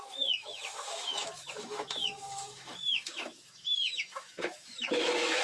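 A flock of chickens clucking and giving many short, high, falling peeps while feeding. Near the end there is a loud rustling burst lasting under a second.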